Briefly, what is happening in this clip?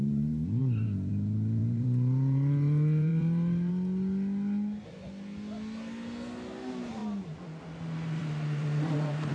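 Renault Clio rally car engine revving hard on a tarmac special stage, its pitch climbing under acceleration and dropping sharply at gear changes and lift-offs, several times over.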